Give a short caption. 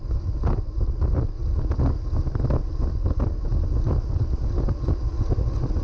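Heavy wind noise on the microphone of a bike-mounted action camera while riding at speed, with a steady rumble of road-bike tyres on asphalt.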